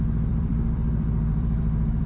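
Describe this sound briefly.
Car engine and road noise heard from inside the cabin while driving: a steady low hum.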